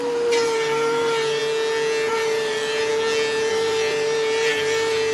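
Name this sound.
thickness planer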